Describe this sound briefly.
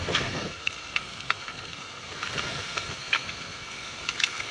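Wind on the microphone and sea noise.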